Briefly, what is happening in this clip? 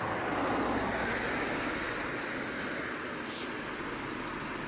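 UK fire engine's diesel engine running as it pulls out and turns onto the road.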